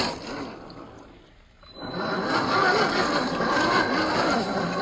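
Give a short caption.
Brushed 540 electric motor and geared drivetrain of an SCX10 II RC rock crawler whining under throttle as it climbs over rocks, the pitch wavering with the load.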